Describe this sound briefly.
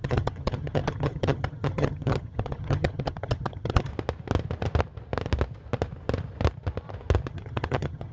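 Aerial fireworks going off in a dense barrage.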